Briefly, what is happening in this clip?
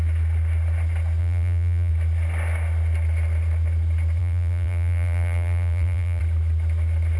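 Steady low drone of a PMC pea viner and its tractor running.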